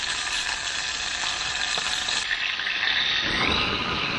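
Hot cooking oil sizzling in a pan over a campfire, a steady hiss, with a single sharp knock near the end.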